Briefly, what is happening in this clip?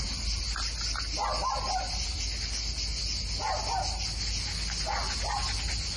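Insects chirring steadily in a high, fast-pulsing drone.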